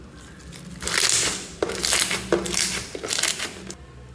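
Clear slime packed with purple beads being squeezed and stretched by hand, giving several loud, sharp bursts of noise from about a second in until near the end.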